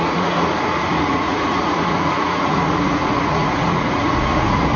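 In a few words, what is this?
blender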